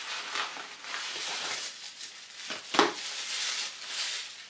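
Paper and packaging rustling as a small gift box is opened and white tissue paper is pulled off a small bottle, with one sharp click about three seconds in.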